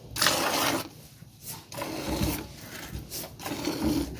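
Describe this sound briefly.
Hand milking a cow into a partly filled plastic bucket: milk squirting from the teats into the milk with a hissing, splashing sound.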